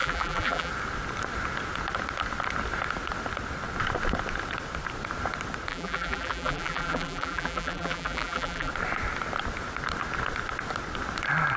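Heavy rain, with raindrops striking close to the microphone as many sharp, irregular ticks over a steady hiss.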